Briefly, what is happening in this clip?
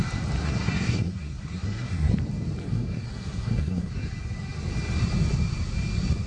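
Twin jet engines of a Boeing 757-200 running at takeoff power: a steady deep rumble with a high whine over it.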